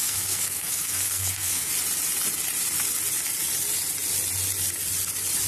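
Sliced cabbage, capsicum and tomato sizzling as they sauté in hot oil in a non-stick frying pan, with a steady frying hiss and light scrapes of a wooden spatula stirring them.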